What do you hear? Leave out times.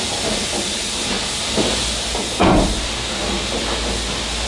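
Thin wooden battens knocking and clattering against the plywood moulds of a small clinker boat hull as they are handled into place.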